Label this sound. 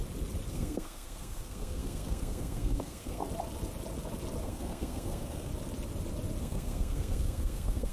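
rain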